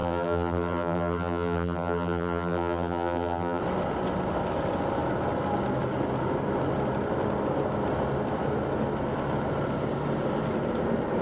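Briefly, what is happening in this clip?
Detroit Diesel Series 60 inline-six diesel engine of an MCI D4500 coach running steadily.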